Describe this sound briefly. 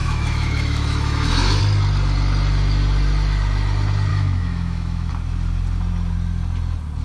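Pickup truck engine running with a deep, steady hum.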